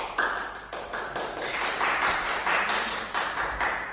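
Applause from a small audience, the separate hand claps clearly heard, dying away at the very end.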